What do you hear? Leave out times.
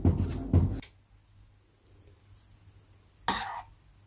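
Kitchen food-preparation handling over a steady low background hum.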